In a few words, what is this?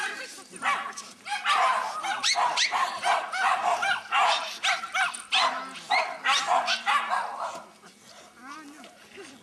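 dog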